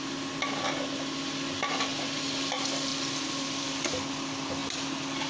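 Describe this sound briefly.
Onion-tomato masala sizzling in a stainless steel kadai while boiled egg pieces are tipped in and stirred with a steel spoon, with scattered clicks and scrapes of the spoon against the pan. A steady hum runs underneath.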